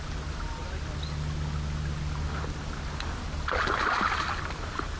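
A sudden short splash of water about three and a half seconds in, as a caught asp is let go back into the river, over a steady low hum.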